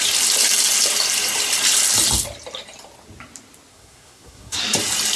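Bathroom sink tap running as lather is rinsed off a Karve aluminium safety razor. The water shuts off about two and a half seconds in and comes back on about four and a half seconds in.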